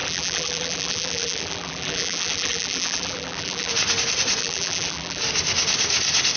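Fingers rubbing a small fabric pouch holding a bar of soap, in four faint bouts of quick back-and-forth strokes, each lasting a second or two.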